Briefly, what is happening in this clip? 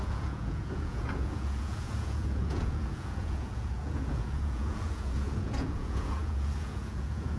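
A catamaran's engine running steadily under way, a constant low hum. Wind buffets the microphone and water splashes now and then.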